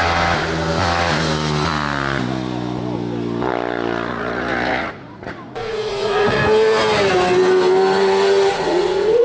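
A racing motorcycle engine revving hard and changing gear, its pitch climbing and dropping several times as the bike takes a bend. After a break just before the middle, an engine is held at high revs at a steady pitch, rising again near the end.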